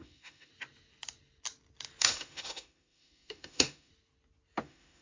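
Irregular sharp clicks and snaps as a 3D-printed plastic model is pried loose from a flexible metal build plate, the plate flexing and the print cracking away from its surface. The loudest snaps come a little after two seconds and just before four seconds.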